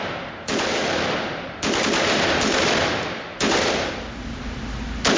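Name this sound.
rifle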